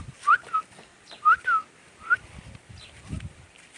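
Puppy whimpering in short, high whines that rise and fall, about six in the first two and a half seconds, with soft low thumps from it being handled.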